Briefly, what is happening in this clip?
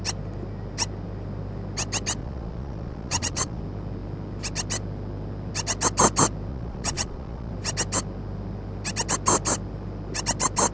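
Great tit nestlings giving high-pitched begging calls.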